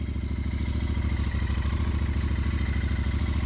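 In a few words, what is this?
motorcycle engine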